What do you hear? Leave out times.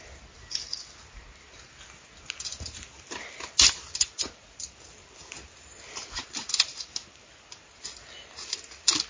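Dry twigs and brushwood being snapped and handled while a fire is laid: a handful of sharp cracks spread through.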